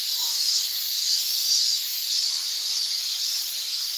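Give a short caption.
Insect chorus: a steady, high-pitched buzzing hiss with a slight pulsing.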